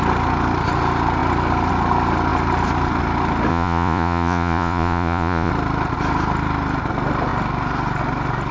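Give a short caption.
Royal Enfield Himalayan's single-cylinder engine running as the motorcycle rides along.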